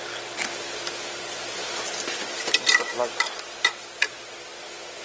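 Hands working on a newly fitted car horn and its wiring under the front bumper: light scraping and rattling with a few sharp plastic clicks, the loudest about two and a half and three and a half seconds in, over a steady background hiss.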